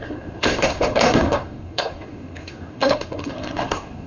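Hard plastic clicks and snaps from a Roborock Qrevo MaxV robot vacuum's brush guard being unlatched and its main roller brush lifted out. There is a sharp click about half a second in, a close cluster of clicks just after a second, and single clicks at about two and three seconds.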